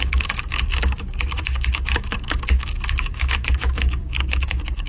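Typing on a computer keyboard: rapid, irregular key clicks over a low steady hum.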